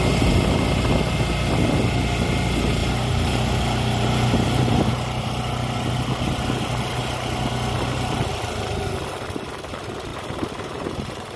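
Small gas engine of a trailer-mounted hydraulic post pounder running steadily at idle, dropping quieter about eight and a half seconds in.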